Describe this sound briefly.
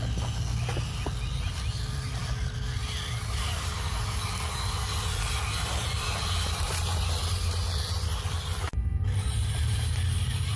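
Hobby Plus CR-18 RC crawler's electric motor and gear drivetrain running steadily as the truck crawls over trail ground.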